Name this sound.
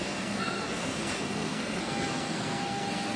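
factory machinery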